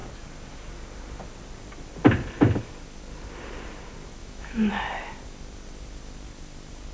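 Two dull thumps about half a second apart, then a short breathy sound a couple of seconds later, over low steady room tone and hum.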